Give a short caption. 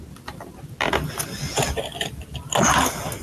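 Packaging being torn open and crinkled by hand: a few separate rustles.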